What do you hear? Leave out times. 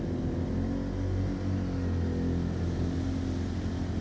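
ATV engine running under throttle.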